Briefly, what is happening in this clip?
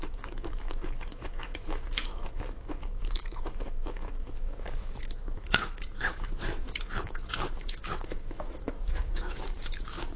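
Close-miked eating of whole shrimp in spicy sauce: crunching and chewing, with many small sharp wet clicks and crackles as the shrimp are picked from the sauce and bitten.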